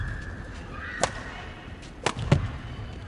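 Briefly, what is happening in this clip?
Badminton rally.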